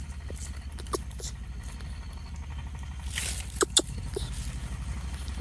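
Dry leaves crackling in scattered sharp clicks as a baby monkey squirms on them, with a short rustle and the loudest clicks a little before four seconds in, over a steady low rumble.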